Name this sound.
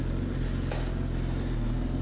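motorcycle engine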